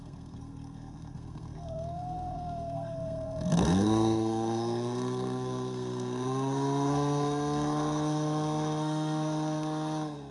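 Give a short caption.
Portable fire pump engine running slowly.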